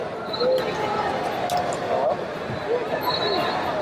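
Echoing ambience of a large wrestling arena: scattered distant voices, a few short high squeaks and a single sharp click partway through.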